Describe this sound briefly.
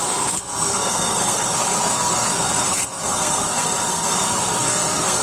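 CNC milling machine cutting aluminium with a small end mill under flood coolant.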